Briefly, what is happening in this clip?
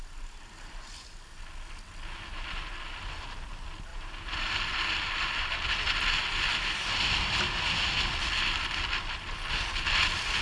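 Fishing boat under way, its motor running steadily with wind buffeting the microphone and water noise.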